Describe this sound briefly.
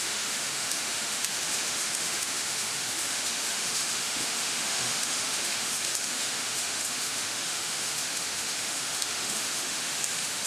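Steady rain falling on a wet concrete driveway and puddles.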